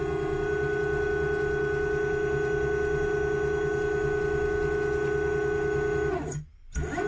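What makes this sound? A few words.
electric motor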